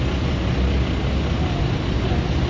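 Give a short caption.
Steady low rumble of street traffic, with no distinct events standing out.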